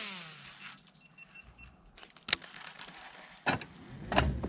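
Baitcasting reel spool whirring through a cast, its whine falling in pitch over about a second as the spool slows. A sharp click follows about two and a half seconds in, then a few knocks.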